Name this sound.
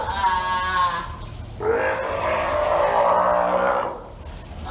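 sea lion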